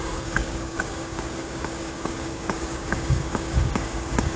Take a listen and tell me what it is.
Sound effects > Objects / House appliances
METLImpt-Samsung Galaxy Smartphone, MCU Stake, Hammer, Hit, Tent, Vampire Nicholas Judy TDC
A hammer hitting a tent stake or staking a vampire.
hit, stake, foley, Phone-recording, tent, vampire